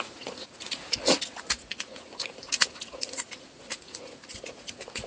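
Shell of a cooked black tiger shrimp being peeled off by hand, crackling and snapping in irregular sharp clicks.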